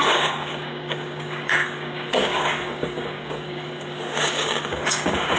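Milk being poured from a plastic gallon jug into a bowl, with a knock as the jug is picked up and a few sharp clicks as it is handled. Light clicks come near the end.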